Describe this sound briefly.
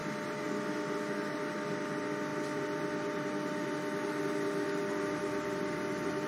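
Steady hum and rushing noise inside a running Z 5600 double-deck RER C electric train, with a few constant tones held throughout.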